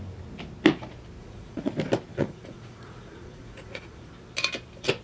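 Light clicks and knocks of a headlamp unit and its mounting ring being handled and seated in the headlight bowl, with the sharpest knock about half a second in and a few more around one and a half seconds in and near the end.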